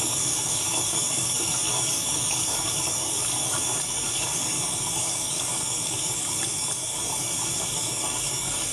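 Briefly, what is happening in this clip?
Steady sound of water running in a degassing and microbubble circulation system: a thin stream falls from a tube into a water-filled tank while the circulation pump runs, with steady high tones over it.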